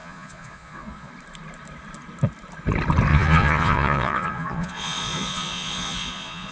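Scuba diver breathing through a regulator underwater: a burst of exhaled bubbles starts about two and a half seconds in and lasts about two seconds, followed by the hiss of the next inhalation through the regulator.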